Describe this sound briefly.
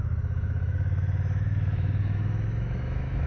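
2022 Honda Rebel 1100's parallel-twin engine running under load as the bike pulls away and gathers speed.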